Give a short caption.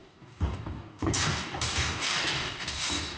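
A fencing exchange with steel training swords.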